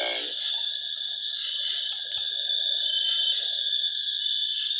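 Summer night chorus of calling insects and frogs: a steady high-pitched trill under a higher pulsing chirp that repeats about once a second, with one faint click about halfway through.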